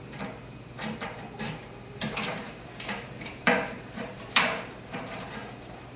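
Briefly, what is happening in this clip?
Utility knife cutting and scraping along iron-on wood edge banding, trimming it flush with a plywood shelf edge. An irregular series of short scrapes and clicks.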